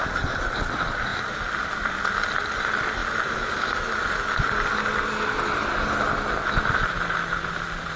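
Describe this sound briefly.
Bicycle riding over packed, rutted snow, heard through the handlebar.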